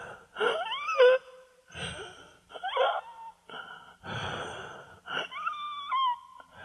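A man gasping and wheezing for breath in about seven short, strained pulls, some rising into squeaky choked whimpers. He is acting out being strangled by a rope noose around his neck.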